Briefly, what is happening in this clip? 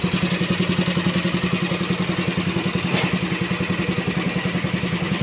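Motor-driven stainless-steel coconut milk press running steadily, a constant low hum as it presses grated coconut and discharges the pulp.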